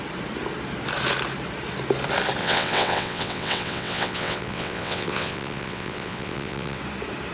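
Paper napkin rustling and crinkling for about four seconds as it is wiped across the mouth.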